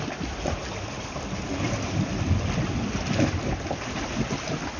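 Calm sea lapping and sloshing against rocks in shallow water, with wind buffeting the microphone in irregular low rumbles.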